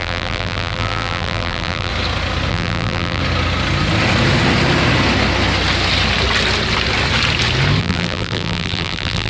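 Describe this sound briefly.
A vehicle engine running steadily.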